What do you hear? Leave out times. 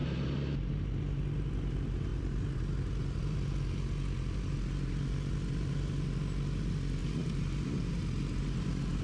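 Sport motorcycle engine running steadily under the rider, with road and wind noise.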